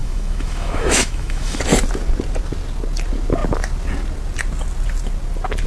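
Close-miked mouth sounds of eating soft cream cake from a spoon: wet smacks and chewing clicks at uneven intervals, the strongest about one and two seconds in.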